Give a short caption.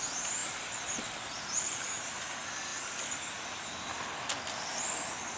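RC race cars running laps, their motors giving short high whines that rise in pitch again and again as the cars accelerate down the straights, with a few sharp clicks among them.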